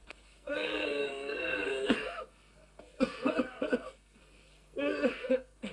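A man's voice makes one long, drawn-out vocal sound of about two seconds, then two shorter throaty vocal bursts.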